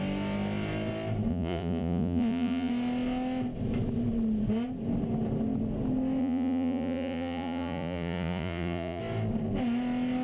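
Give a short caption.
Nissan 350Z race car's 3.5-litre V6 engine at racing speed, heard from inside the cabin, its note repeatedly rising under acceleration and dropping away at shifts and lifts. The car is short-shifted and down on power because of an ECU problem.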